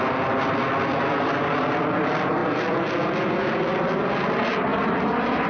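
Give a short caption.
F-16AM Fighting Falcon's Pratt & Whitney F100 turbofan jet noise during a display pass.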